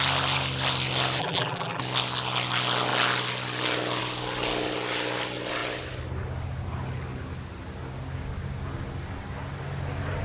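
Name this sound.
aircraft engine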